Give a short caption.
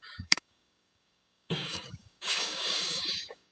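Two sharp single clicks, likely a computer mouse.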